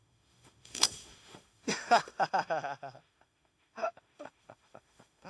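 A golf club strikes the ball on a full swing off the tee with one sharp crack, followed by brief voices. Near the end a steady hum holds for about two seconds.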